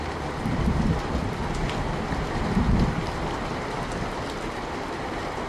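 Steady rain falling, an even hiss with scattered fine drop ticks. Two brief low rumbles come through it, about a second and a half and two and a half seconds in.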